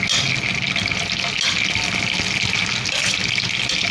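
Chopped onion frying in hot oil in a kadhai: a steady sizzle with sharp crackles now and then.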